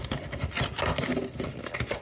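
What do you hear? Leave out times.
Cardboard toy box being opened by hand and plastic packaging crinkling as a plastic ball is pulled out. The sound is irregular rustles, scrapes and clicks.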